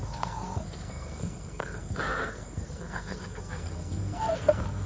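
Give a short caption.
Crickets trilling steadily in a high, unbroken tone, with scattered faint clicks and knocks.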